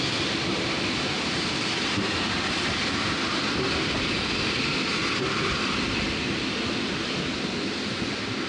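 Railway passenger coaches rolling past close by: a steady rumble and hiss of wheels on rail, loudest midway and easing slightly near the end, with a few sharp knocks.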